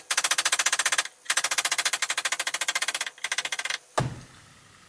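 A heavy 3 lb hammer striking an M6 bolt, used as a drift to knock the gear shifter's pin out of the gearbox selector shaft. Rapid, evenly spaced metallic taps come at about a dozen a second, in runs broken by short pauses about one and three seconds in. One duller knock about four seconds in ends them.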